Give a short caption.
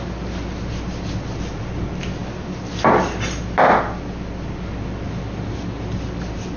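Butcher's knife work on a raw wagyu knuckle on a cutting board.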